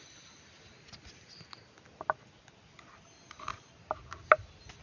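Wooden pestle grinding sambal in a shallow mortar (cobek and ulekan): soft scraping with scattered knocks, the loudest two about two and four and a half seconds in.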